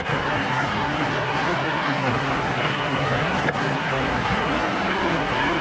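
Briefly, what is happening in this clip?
Railway platform ambience: a steady low hum from standing trains under a constant wash of noise.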